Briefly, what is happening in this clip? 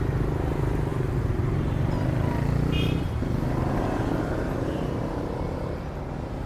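Steady street traffic of motorbikes and cars running close by.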